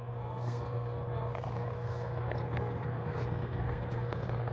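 Steady low hum with a thin, higher steady tone above it and a few faint ticks.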